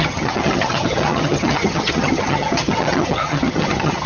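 Horse's hooves clopping with a cart rattling along, a dense, uneven run of knocks.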